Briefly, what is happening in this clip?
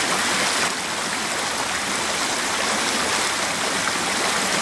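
Shallow brook babbling steadily as its water spills in a thin sheet over a fallen log lying across the stream.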